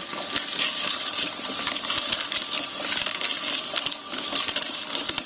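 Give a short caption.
Electric mortar mixer running steadily, its paddles churning a wet, gritty sand-cement mix against the metal bowl. The result is a continuous scraping, grinding hiss over a steady motor whine.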